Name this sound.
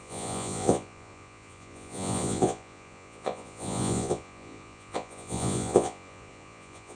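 utility knife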